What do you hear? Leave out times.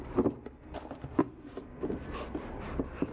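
A foam sneaker insole being pulled out of a knit shoe: irregular rustling, scraping and light knocks of fabric, foam and cardboard box.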